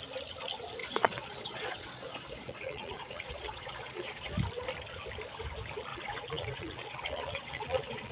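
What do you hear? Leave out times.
Water trickling and splashing down the tiers of a stone garden fountain into its basins, a steady even flow. A steady high-pitched whine runs over it.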